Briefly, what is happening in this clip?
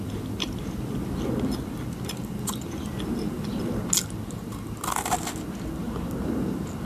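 Close-miked chewing of macarons, uneven and wet, with scattered sharp clicks.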